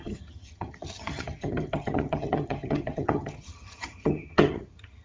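Wooden stir stick scraping and clicking against the sides of a plastic pitcher while stirring thick white pillow paint, a quick run of scrapes with two sharper knocks near the end before it stops.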